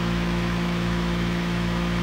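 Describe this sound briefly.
Steady electrical hum made of several pitched tones.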